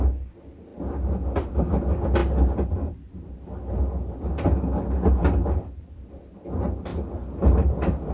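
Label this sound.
washing machine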